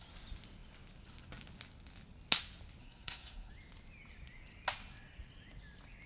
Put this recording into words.
man and his son burning branches and leaves. (sony d50)